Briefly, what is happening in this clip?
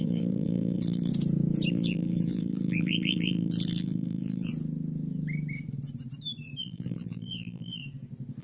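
Domestic canary singing: fast chirps and rapid trills, broken into phrases with short pauses.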